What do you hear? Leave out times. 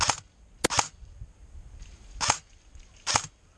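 Airsoft M4A1 rifle firing single shots.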